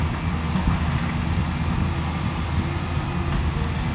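Diesel engine of a tracked excavator running steadily as it works, a low rumble.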